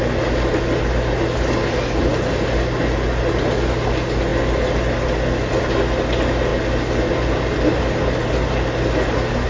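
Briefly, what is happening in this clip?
Steady mechanical hum with a hiss, like a fan or appliance running, with a few faint knocks.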